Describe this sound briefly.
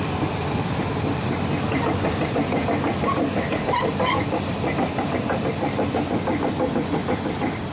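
Kobelco SK380 XD LC excavator's diesel engine running steadily during a track travel check.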